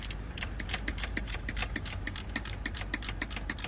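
Ratchet wrench clicking rapidly, about seven or eight clicks a second, as a bolt is worked loose, with a steady low hum underneath.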